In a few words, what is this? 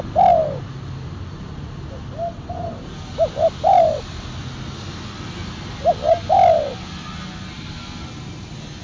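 dove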